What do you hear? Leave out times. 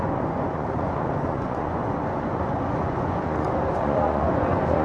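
Steady outdoor background noise.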